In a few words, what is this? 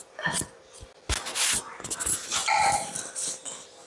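dog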